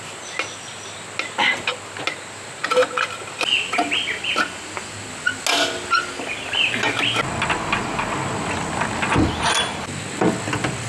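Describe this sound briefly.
Scattered metallic clinks, knocks and scrapes of hand tools on a rusty multi-cylinder diesel generator engine as it is taken apart, from a wrench on the valve rocker-arm assembly to a long pipe used as a lever.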